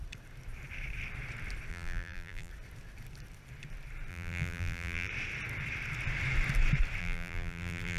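Skis hissing and scraping over packed, groomed snow while wind rumbles on a helmet-mounted camera's microphone during a downhill run. Both grow louder as speed builds, loudest from about halfway through.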